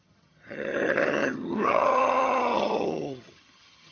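A drawn-out strained vocal cry, like a groan of effort, lasting about two and a half seconds. Its pitch arches up and then slides down at the end.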